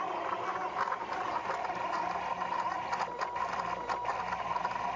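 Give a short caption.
Homebuilt Tantillus Plus 3D printer printing at high speed: its stepper motors sing with a steady whine that wobbles in pitch as the head moves.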